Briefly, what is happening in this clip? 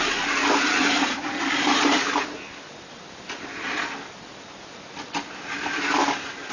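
Small electric drive motor and gears of a toy RC car whirring in several bursts.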